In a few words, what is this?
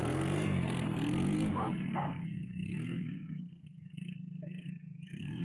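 dog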